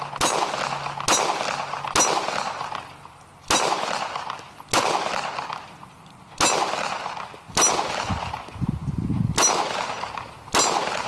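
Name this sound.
pistol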